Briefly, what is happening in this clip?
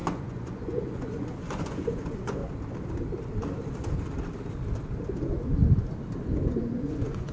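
A flock of feral rock pigeons cooing, low warbling calls overlapping one another.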